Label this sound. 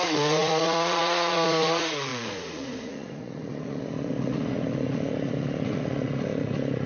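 chainsaw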